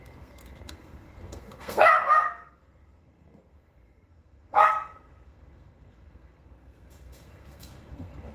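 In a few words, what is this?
dog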